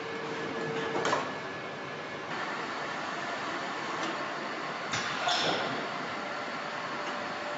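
Car assembly-line machinery: a steady mechanical din with sharp metallic clanks, one a little over half a second in and a double clank around four and a half seconds in.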